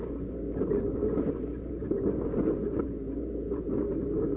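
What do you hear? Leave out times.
Doosan DX140 excavator's diesel engine running steadily under load, heard from inside the cab, with scrapes and knocks as the bucket digs into rocky soil and stones tumble.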